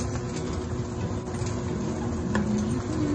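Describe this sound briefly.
Pancit canton noodles simmering in broth in a wide pan, with a wooden spoon stirring and scraping through them.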